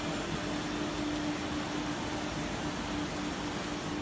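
Steady machine hum with one constant tone running through it, from a WoodMaster WM-4CNC tenoning machine running.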